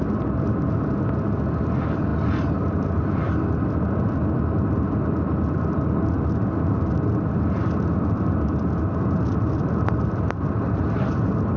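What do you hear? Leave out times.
Steady engine and road noise of a car on the move, heard from inside the cabin, with occasional light clicks and knocks.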